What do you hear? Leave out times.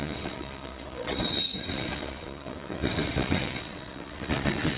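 CSX freight train's cars rolling past, the wheels clacking over rail joints in a regular rhythm.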